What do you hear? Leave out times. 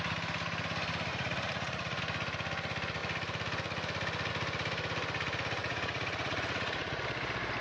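Kubota K75 hand tractor's single-cylinder diesel engine running steadily while it pulls a loaded trailer.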